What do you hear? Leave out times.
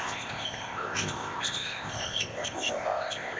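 Basketball game sounds in a gymnasium: the ball bouncing on the hardwood court and sneakers squeaking, over crowd voices and shouts echoing in the hall.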